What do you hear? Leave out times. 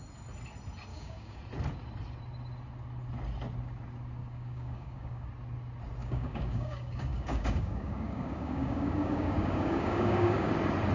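Autocar WXLL garbage truck with a McNeilus front-loader body.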